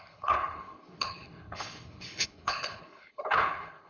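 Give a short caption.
Metal spoon clinking and scraping against a ceramic bowl while mixing tuna and mayonnaise, in irregular taps with a short high ring.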